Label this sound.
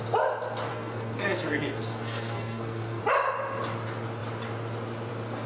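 dog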